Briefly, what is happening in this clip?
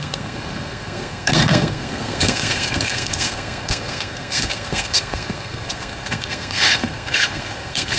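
Hands working a plastic bread-cutter stamp and a slice of white bread.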